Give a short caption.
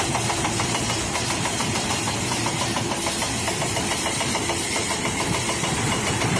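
Diesel engines of Doosan crawler excavators running, with a hydraulic breaker on one machine hammering into rock in a fast, steady pounding.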